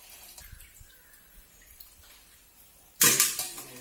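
Hands swishing and rubbing pieces of pork in water in a steel basin, washing the meat, with one sudden louder splash about three seconds in.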